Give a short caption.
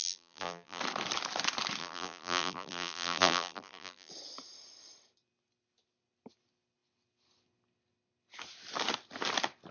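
Plastic Cheetos chip bag crinkling and tearing as it is pulled open, in repeated bursts.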